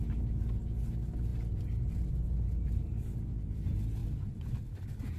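Steady low rumble of a Toyota car's engine and road noise heard from inside the cabin while driving slowly, the deepest part easing slightly about four seconds in.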